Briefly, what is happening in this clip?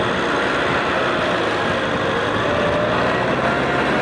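Kubota M6040 tractor's diesel engine running steadily under load as its wheels churn through flooded mud and water.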